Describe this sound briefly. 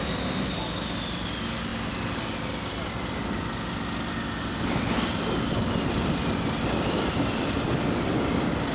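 Fire brush truck engine running steadily.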